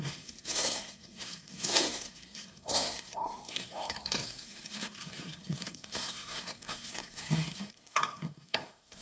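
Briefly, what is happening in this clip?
Irregular crinkly rustling of fresh lettuce leaves and sliced onion being handled and tipped into a stainless steel mixing bowl, with a few sharp clicks.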